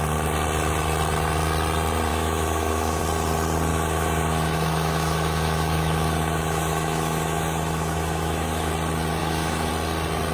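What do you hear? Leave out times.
Diesel engines of a Ford 3600 and a Sonalika 60 tractor running hard at steady high revs as they pull against each other in a tug-of-war, chained back to back. The engine note holds at one steady pitch.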